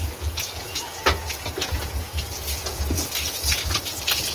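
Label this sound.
rooster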